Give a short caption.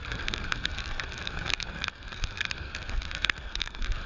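Windsurf board planing over wind-driven chop, heard through an action camera on the rig: a steady rush of wind and water with many sharp crackles and splashes of spray.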